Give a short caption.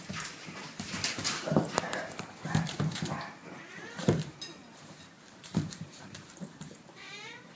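Small dog scrabbling on a tile floor as it paws at a spider: its claws click and scrape on the tiles in short irregular bursts.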